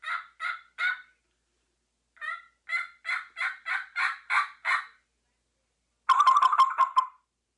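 A diaphragm turkey mouth call with its tape trimmed, blown to imitate a wild turkey gobbler. Two runs of short, evenly spaced notes are separated by a short pause, and about two-thirds of the way in comes a quick, rattling gobble lasting about a second.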